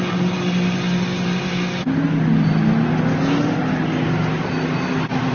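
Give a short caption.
A motor vehicle's engine running steadily.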